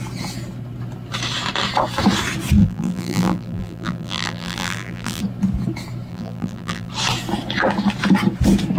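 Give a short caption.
Glossy pages of a photobook being turned by hand: faint paper swishes and rustles several times, with a low steady hum underneath.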